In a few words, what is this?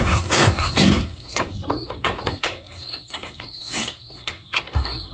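handling noise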